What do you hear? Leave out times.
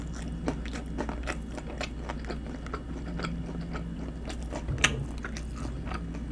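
Biting, crunching and chewing crispy honey-glazed fried chicken.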